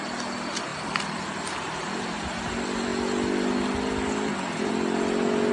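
A motor vehicle's engine running and getting louder about halfway through, its pitch stepping up twice, over a steady background hiss.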